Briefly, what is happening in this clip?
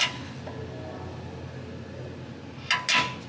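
Center punch snapping against the spot welds of a car's steel frame panel: a few short, sharp metallic snaps and scrapes with the sheet steel ringing.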